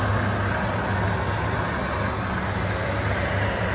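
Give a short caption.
Radio-controlled scale model trucks and construction machines running, a steady mechanical drone with a low hum.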